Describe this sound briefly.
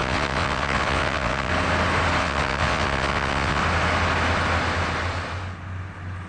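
Fendt tractor diesel engines running steadily under field work, mixed with the rush of haymaking machinery.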